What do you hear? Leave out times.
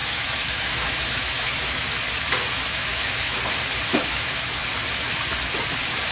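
Battered chicken tenders frying in hot oil in a stainless steel pan: a steady, even sizzle, with a few light clicks of metal tongs against the pan as the pieces are turned.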